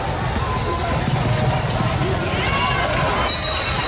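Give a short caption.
A basketball being dribbled on a hardwood gym floor during play, with the voices of players and spectators mixed in.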